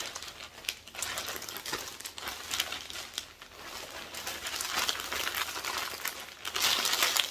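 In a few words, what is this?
plastic bag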